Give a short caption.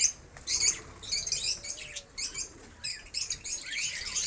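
A flock of budgerigars chattering and chirping in quick, overlapping bursts, on and on without a break.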